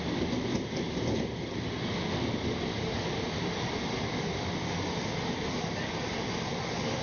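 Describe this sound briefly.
A Montreal Metro MR-63 rubber-tyred subway car running through the tunnel at speed, heard from inside the car as a loud, steady rumble and rush of running noise.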